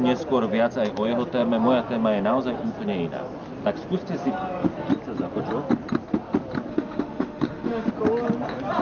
hradec kralove, open air program - slovenskyvoda